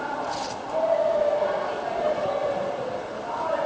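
Indistinct voices carrying across a tiled indoor swimming hall, with a short hiss about half a second in.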